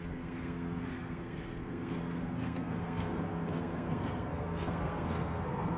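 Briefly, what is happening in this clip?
Steady mechanical hum of an unseen engine running, several even held tones over a light wash of noise.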